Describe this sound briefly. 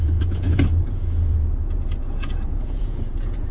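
Car road and engine noise heard from inside the cabin.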